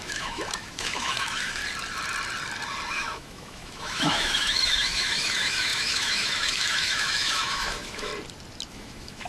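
Water splashing and trickling in two stretches of a few seconds each, with a short pause between them.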